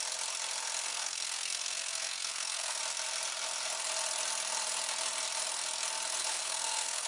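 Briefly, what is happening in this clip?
Scattered metal clinks and knocks of parts and tools being handled.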